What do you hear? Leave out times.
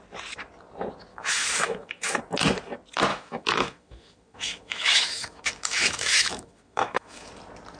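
Cardboard packaging being handled: a box and tray sliding and rustling, with scattered sharp clicks and knocks as parts are taken out and a bit is fitted.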